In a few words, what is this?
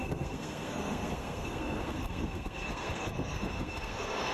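jet aircraft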